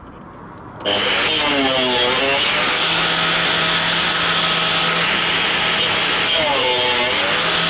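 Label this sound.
angle grinder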